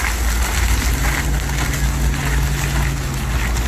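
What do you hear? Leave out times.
Wheelchair and handcycle wheels and footsteps crunching on a crushed-stone trail, the crunching thinning out as they move away, over a steady low wind rumble on the microphone.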